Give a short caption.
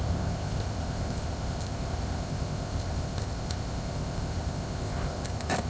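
A steady low rumble.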